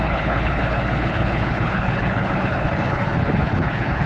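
Heavy diesel engine of a tow truck running steadily at low speed while it pulls a tipper truck on its underlift.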